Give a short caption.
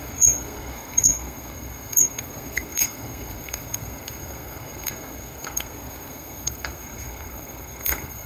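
Sharp, irregular clicks and light metallic clinks of small brake master cylinder parts being handled, several with a short high ring.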